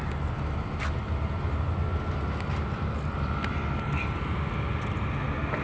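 Steady low outdoor rumble, even throughout, with no clear single event in it.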